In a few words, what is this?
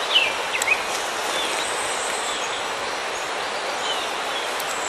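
ambience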